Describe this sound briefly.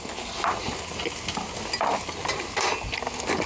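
Slices of Korean beef strip loin sizzling on a wire-mesh grill over charcoal. A steady hiss is broken by scattered sharp pops and clicks.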